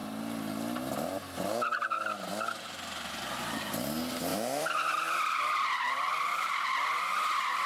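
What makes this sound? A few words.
car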